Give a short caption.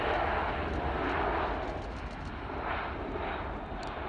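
Airbus A320 jet engines heard through a landing: the aircraft on approach, touching down and rolling out along the runway.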